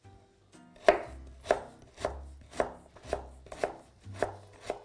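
Knife slicing through a peeled beetroot and striking a plastic cutting board: a steady run of about eight chops, roughly two a second, starting about a second in.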